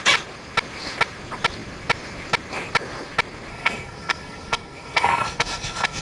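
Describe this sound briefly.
Pleo robotic dinosaur making its sounds.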